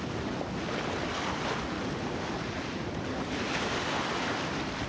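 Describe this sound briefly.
Wind buffeting the microphone over choppy sea water.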